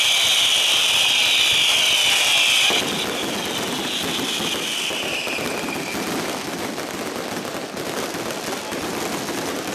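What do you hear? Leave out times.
A fireworks display going off at close range.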